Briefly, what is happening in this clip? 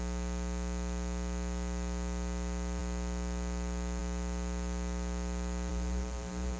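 Steady electrical mains hum with a stack of overtones, over a faint even hiss; it never changes.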